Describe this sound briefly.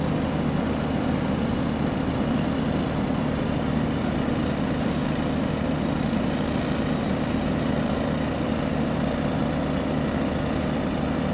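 A steady low mechanical drone, like an engine running.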